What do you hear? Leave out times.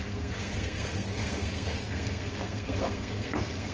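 Chicken sausage and vegetables sizzling steadily in a nonstick frying pan as they are stirred with a wooden spatula, with a handful of sharp knocks of the spatula against the pan.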